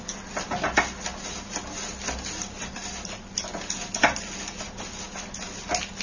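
Cheese being grated on a flat stainless-steel grater: irregular scraping strokes with light metallic clicks.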